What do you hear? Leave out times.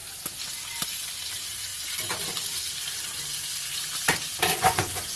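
Bacon sizzling steadily in a frying pan on a gas stove.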